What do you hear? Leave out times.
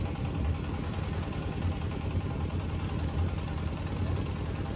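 A 25 hp single-cylinder Chinese diesel engine running steadily, driving the air compressor that airlifts water out of a well. Air and muddy water splash from the discharge hose into the bin.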